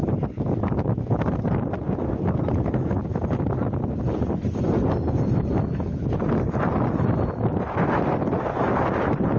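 Wind buffeting a phone's microphone: a loud, unsteady rushing rumble that never lets up.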